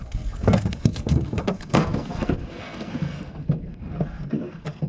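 A quick string of knocks and clatters, densest in the first couple of seconds and thinning out after, over a low wind rumble on the microphone aboard a small fishing boat.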